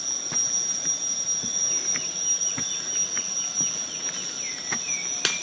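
Rainforest insects keeping up a steady high-pitched drone, with a run of short falling chirps over it and a few faint taps. A single sharp click comes near the end.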